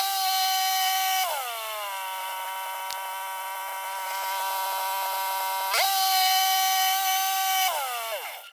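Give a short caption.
Norwood HD36 band sawmill sawing a small black walnut log: a loud, steady high whine that sags in pitch as the blade loads into the cut.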